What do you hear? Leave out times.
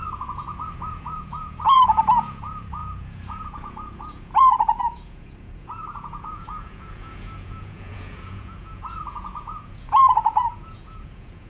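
Zebra dove (perkutut) singing.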